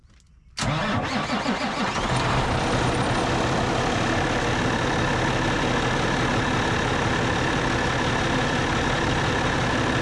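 Cummins ISX15 inline-six diesel starting up: it catches abruptly about half a second in and settles within a couple of seconds into a steady idle. This is the first start after an oil pan and gasket replacement.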